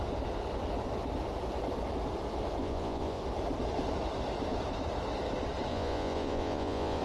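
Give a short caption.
JR commuter electric train in green-and-orange livery passing on the adjacent track.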